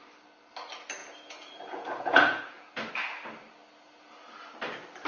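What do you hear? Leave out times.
Cast-iron hand arbor press and small metal tooling clacking and clinking as a fitting is pressed into a kydex sheath.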